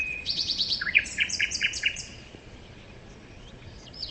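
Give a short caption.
Several songbirds singing.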